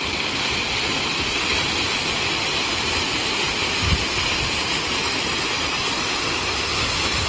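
Steady rushing of a creek and small waterfall, an even hiss of falling water. The sound cuts out for an instant near the start.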